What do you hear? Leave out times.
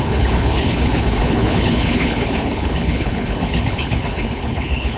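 Passenger coaches of an express train passing close by at speed: a steady rumble of wheels on rail with a running clatter of knocks over the rail joints.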